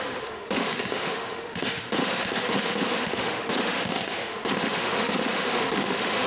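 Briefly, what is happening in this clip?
Aerial fireworks bursting one after another: sharp bangs in quick succession with echoing and crackle filling the gaps between them.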